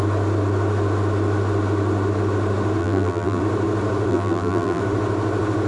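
Steady low drone of the Diamond DA42's two piston engines and propellers at a constant power setting in level flight, heard from inside the aircraft.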